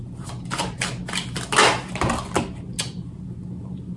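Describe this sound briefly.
A tarot deck being shuffled by hand.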